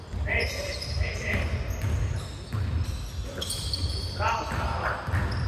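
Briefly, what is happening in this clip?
Basketball bouncing on a hardwood gym floor during a game: a run of dribbles and other knocks, echoing in a large hall, with players' voices calling out between them.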